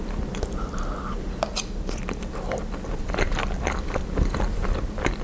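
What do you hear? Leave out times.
A person chewing and biting poutine (fries with cheese curds and gravy), with many short, irregular mouth clicks over a steady low hum.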